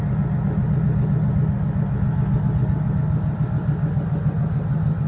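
1955 Chevrolet panel truck's engine running loud and steady through open headers at low cruising speed, heard from inside the cab.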